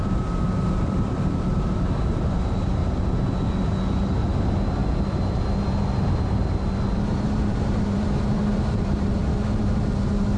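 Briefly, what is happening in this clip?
Radio-controlled model airplane's motor and propeller drone heard from on board, with a steady pitch over strong wind rush.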